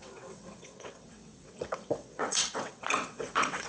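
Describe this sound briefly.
Biting and crunchy chewing of a hard white lump of edible chalk.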